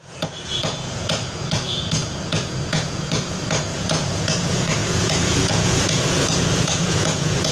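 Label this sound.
wood chopping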